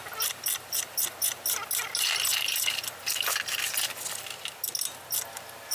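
Hand socket ratchet clicking in quick runs of sharp metallic clicks as a socket is worked on a suspension nut.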